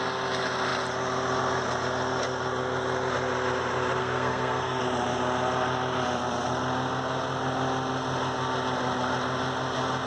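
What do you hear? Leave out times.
Valtra tractor engine running at steady working revs, driving a forage harvester that chops maize for silage: a loud, unbroken drone with a steady pitch and the chopper's rushing noise over it.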